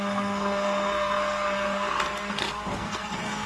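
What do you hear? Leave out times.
Immersion (stick) blender motor running steadily in a bowl of egg and oil, whipping it into mayonnaise.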